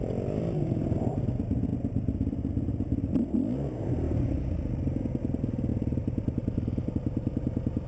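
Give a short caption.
Husqvarna TE 250's single-cylinder four-stroke engine running under way, its pitch rising and falling with the throttle and gear changes.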